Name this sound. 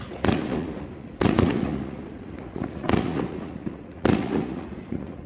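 fireworks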